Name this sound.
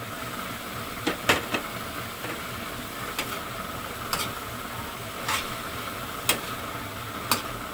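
stir-fry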